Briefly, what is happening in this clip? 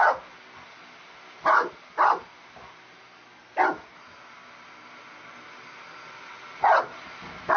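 Upright vacuum cleaner running and growing louder.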